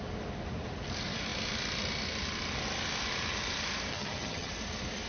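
Steady low drone of sack-filling plant machinery, with a rushing hiss that comes in about a second in and fades shortly before the end.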